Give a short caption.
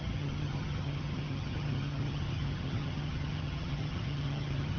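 Cessna 152's four-cylinder Lycoming engine and propeller droning steadily in flight, heard inside the cabin.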